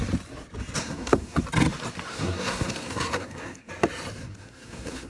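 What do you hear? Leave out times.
Cardboard box flaps scraping, rustling and knocking as they are pushed and folded shut from inside the box, with irregular sharp knocks among the rubbing.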